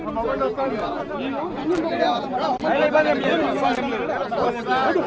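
A crowd of people talking over one another: loud, overlapping chatter.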